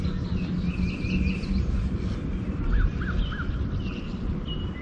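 Birds chirping and calling, short high notes scattered through, with three quick rising-and-falling notes about three seconds in, over a steady low background rumble.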